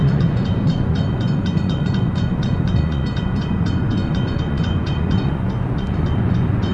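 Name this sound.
train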